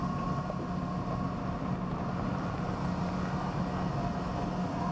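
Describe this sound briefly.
Vintage streamlined passenger cars rolling slowly past on the rails, the wheels rumbling over the track with a steady high squeal.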